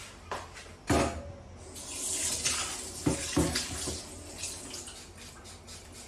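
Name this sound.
sink tap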